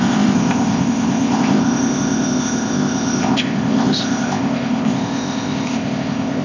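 Emco PC Mill 50 bench-top CNC mill jogging its table, the axis drive motors whining in three spells of movement over a steady machine hum.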